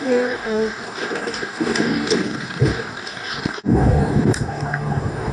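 Small objects shifted about in a drawer, with a faint voice, then a steady low hum with one sharp click about four and a half seconds in.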